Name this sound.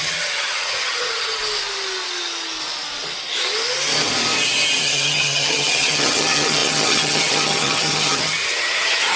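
angle grinder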